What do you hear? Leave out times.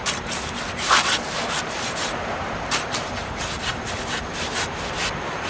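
Steady hiss with scattered, irregular sharp clicks and crackles.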